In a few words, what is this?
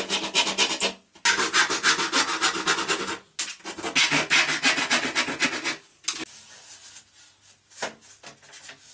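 sandpaper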